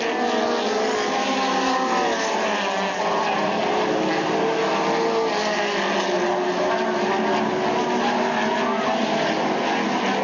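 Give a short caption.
Pro Stock dirt-track race car engines racing at speed, several at once, their pitch rising and falling over and over as they lift and accelerate around the oval.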